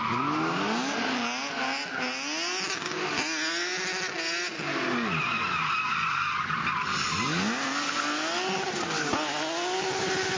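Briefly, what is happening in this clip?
BMW 3 Series drift car's engine revving up and down over and over as it slides through the corners, with its rear tyres squealing in the skid.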